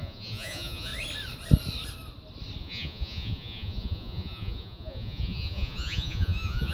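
Small birds chirping and twittering in two short spells over a low background rumble, with a single sharp knock about one and a half seconds in.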